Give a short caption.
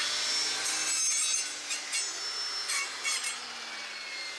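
EGO 56V cordless trimmer power head spinning a 9-inch 24-tooth brushcutter blade.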